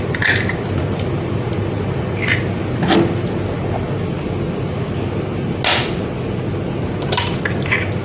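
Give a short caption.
Metal spoon clinking against a ceramic bowl.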